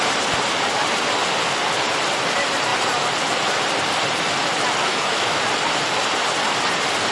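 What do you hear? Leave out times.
River rapids rushing steadily over rocks: a loud, unbroken wash of white water.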